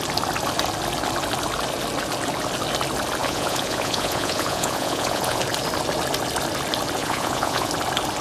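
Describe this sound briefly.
Thick oxtail gravy simmering in a pot, a steady bubbling with many small pops.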